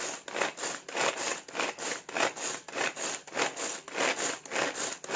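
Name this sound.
vegetable chopper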